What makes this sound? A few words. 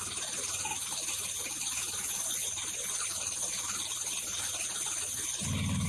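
wood crusher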